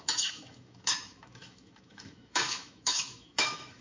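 Clatter in a nonstick frying pan as raw eggplant pieces, okra and chilies are pushed into place: about six sharp knocks at irregular intervals, each dying away quickly.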